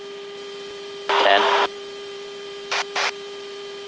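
Aircraft intercom feed: a steady electrical hum between transmissions, broken by a single short spoken range call ("Ten") and, about three seconds in, two brief bursts of hiss. No engine or wind noise comes through, only the intercom channel.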